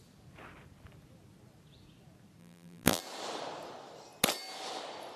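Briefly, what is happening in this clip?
Two sharp clicks.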